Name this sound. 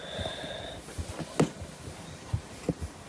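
cat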